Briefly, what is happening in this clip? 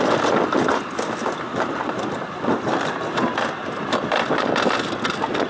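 Summer toboggan sled running down a stainless-steel trough track: a steady rumble and rattle of its wheels on the metal, thick with small clicks.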